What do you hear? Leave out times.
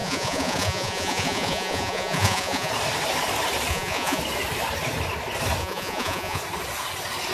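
Model railway train running along the layout track: a steady rolling rattle and hiss of small wheels on rail.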